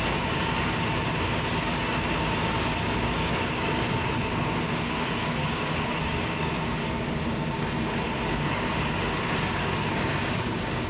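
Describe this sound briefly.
MAN D0826 LOH inline-six turbo-diesel of a MAN Lion's Classic city bus running as the bus drives, heard from inside the cabin.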